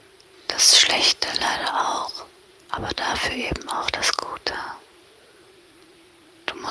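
A woman whispering close to the microphone in three short phrases: one about half a second in, one about two and a half seconds in, and one near the end, with quiet pauses between them.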